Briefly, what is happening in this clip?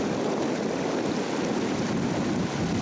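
River water rushing steadily through a riffle, a loud, continuous noise without a break.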